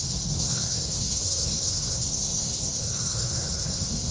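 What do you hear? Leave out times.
Steady, high-pitched chorus of insects, an even, unbroken buzz.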